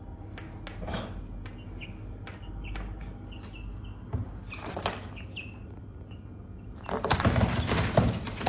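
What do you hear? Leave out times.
Young chickens peeping softly and shuffling about, with scattered small scratches and clicks.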